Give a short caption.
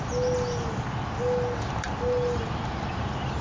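Mourning dove cooing.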